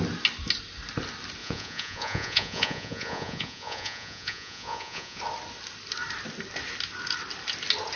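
Curry leaves crackling in hot coconut oil in an aluminium pot, with irregular sharp pops spread throughout.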